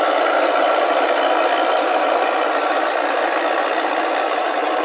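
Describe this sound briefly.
Tractor engine running under load while its rear rotary tiller churns through a flooded rice paddy.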